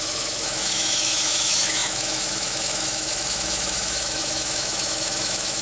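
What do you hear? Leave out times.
Renault Twingo III's SCe70 three-cylinder engine idling steadily, with the accessory belt running over a pulley that gives a high-pitched squeal, which the owner puts down to the pulley lacking lubrication.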